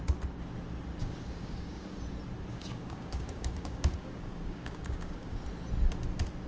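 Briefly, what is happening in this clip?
Typing on a computer keyboard: irregular runs of key clicks with short pauses between words, over a steady low hum.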